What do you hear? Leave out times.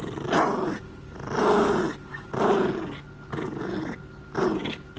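A white puppy growling in repeated short bouts with a plush toy in its mouth, possessive growling over the toy. The growls come in runs.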